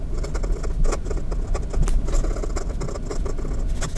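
Flexible 14-karat gold nib of a 1925 Wahl Eversharp 641A fountain pen scratching across notepad paper as it writes cursive, in quick, irregular strokes.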